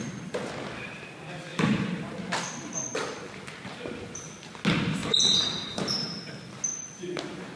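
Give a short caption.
A basketball bouncing on a hardwood gym floor during a game, as irregular sharp thuds that echo in the large hall.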